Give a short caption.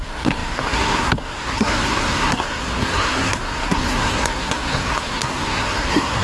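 Knife being batoned down through a small split of firewood on a stump to make kindling.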